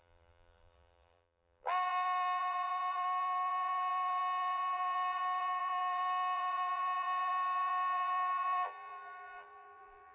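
Hesa Fredrik civil defence warning horn sounding one loud, steady tone for about seven seconds, starting about one and a half seconds in and cutting off suddenly: the seven-second blast of the 'Important message' signal used in the quarterly alarm test. After the cut-off, a fainter tone from more distant horns lingers and fades.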